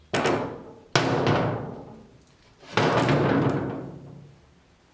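Heavy cast-iron steering spindles set down on a steel-topped workbench: three loud clunks, one just after the start, one about a second in and one about three seconds in, each ringing out over a second or so.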